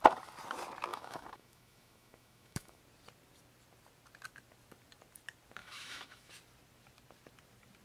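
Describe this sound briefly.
Paper being handled close to the microphone.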